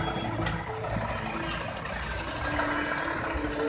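Street traffic and vehicle engine rumble, with a few sharp clicks about a second in and a steady tone joining in the second half.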